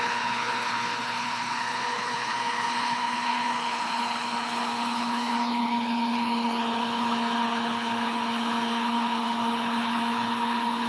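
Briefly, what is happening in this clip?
Motorcycle engine held at high, steady revs during a stationary burnout, with the rear tyre spinning against the pavement.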